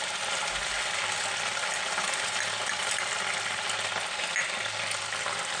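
Ginger and cumin-coriander spice paste sizzling in hot mustard oil in a non-stick wok, a steady hiss. A spatula stirring it gives scattered light scrapes and clicks against the pan.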